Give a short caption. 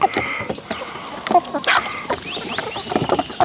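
Chickens pecking grain off a wooden table: quick, irregular taps, with a few soft clucks and chirps among them.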